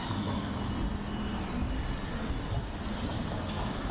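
Slow street traffic: car and truck engines running and passing close by at low speed, a steady low rumble with an engine hum in the first half. A vehicle's reversing alarm beeps faintly now and then.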